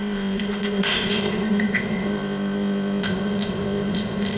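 A few light metallic clinks as cylinder-head nuts and washers are lifted off the studs by hand, the sharpest about a second in. Under them runs a steady low tone.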